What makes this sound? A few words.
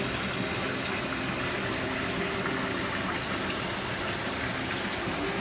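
hiss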